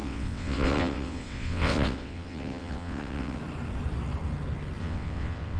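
Custom titanium hardtail mountain bike riding down paved stone steps: a couple of sharp thumps about a second apart as the tyres drop down the steps in the first two seconds, then a steady low rumble of the tyres rolling over paving.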